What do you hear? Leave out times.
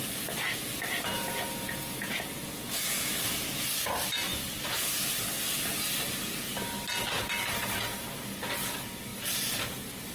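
Chopped lobster meat sizzling as it goes into a hot pot of olive oil and minced garlic and is stirred with a wooden spoon, with scattered knocks and scrapes of the spoon against the metal pot.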